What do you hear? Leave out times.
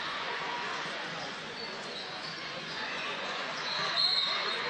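Chatter of many voices echoing through a large sports hall, with a ball bouncing on the hard court floor.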